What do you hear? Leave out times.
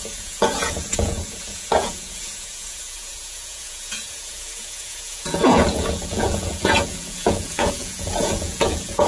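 Diced tilapia searing in a paella pan, a steady sizzle under quick, repeated scrapes and taps of a metal spatula turning the pieces.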